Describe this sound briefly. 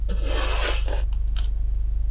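Masking tape being torn and pressed down by hand onto a painted panel: faint scattered rustling and tearing sounds with a few light clicks, over a low steady hum.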